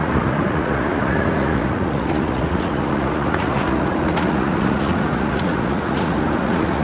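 Steady noise of road traffic, with a few faint clicks scattered through it.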